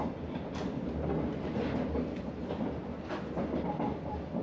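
Singapore MRT train running at speed, heard from inside the car: a steady low rumble of wheels on rail with irregular sharp clicks and rattles.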